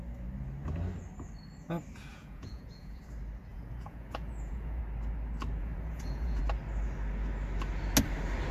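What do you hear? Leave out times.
Scattered small plastic clicks and taps at the steering column as a replacement gear selector lever is fitted and its housing closed, with a screwdriver being handled, over a steady low rumble.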